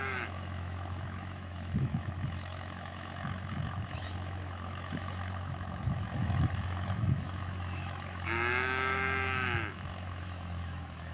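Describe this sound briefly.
Indo Farm diesel tractor engine running steadily as it works across the field, slowly fading as it drives away.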